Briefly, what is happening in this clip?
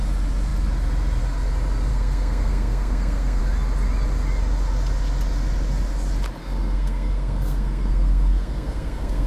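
2018 Mini Cooper D's three-cylinder diesel engine idling, heard from inside the cabin as a low rumble.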